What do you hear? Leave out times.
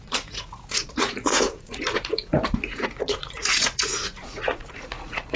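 A person biting into and chewing a giant oyster topped with flying fish roe.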